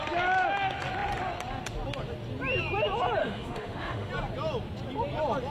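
Several voices shouting and calling out over one another on a soccer pitch, short overlapping calls, with a single sharp knock about one and a half seconds in.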